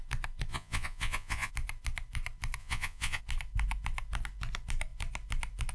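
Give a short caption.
MelGeek Mojo84 mechanical keyboard with custom Kailh Box switches, a polycarbonate plate and a chambered silicone mute pad, its keys pressed one after another in a quick run of clicky keystrokes.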